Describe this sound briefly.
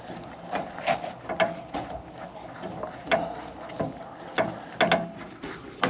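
Repeated small metallic clicks and knocks from a hand tool working on a copper refrigerant line at an evaporator coil.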